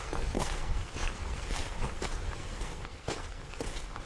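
Footsteps of a walker on a sandy dirt track, about two steps a second.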